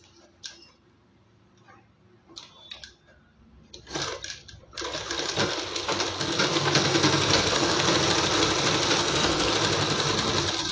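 A few soft clicks and rustles of fabric being set under the presser foot, then about five seconds in an Usha sewing machine starts and runs steadily at speed, stitching a dart into a blouse sleeve.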